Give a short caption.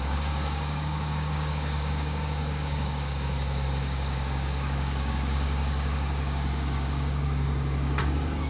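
Motor grader's diesel engine running steadily with a low drone as the grader drives forward.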